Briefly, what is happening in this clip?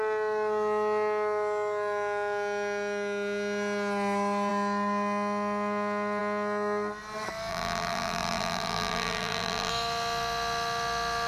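Oscillating multi-tool with a plunge-cut blade running under load as it cuts into a wood-grain wall panel: a steady high-pitched whine whose pitch drifts and shifts several times as the blade bites and eases.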